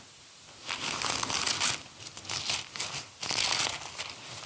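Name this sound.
book pages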